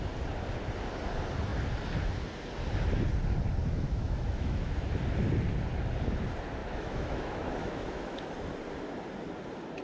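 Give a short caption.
Wind buffeting the microphone in irregular gusts as the bicycle rides along, over a steady rushing noise.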